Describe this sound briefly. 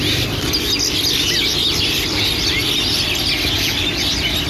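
Many birds chirping and twittering without pause in a dense chorus, over a low steady background.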